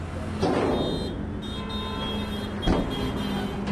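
A vehicle engine running steadily, with two sudden loud bangs about two seconds apart.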